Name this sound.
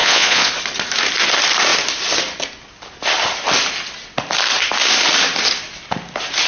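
paper tearing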